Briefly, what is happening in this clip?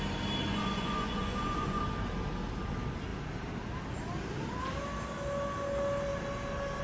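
Raymond swing-mast turret truck's electric motors running with steady whines over a low hum.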